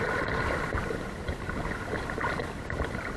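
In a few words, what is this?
water splashing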